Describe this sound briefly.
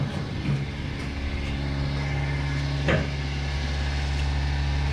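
A steady low mechanical drone with a few sharp knocks scattered through it.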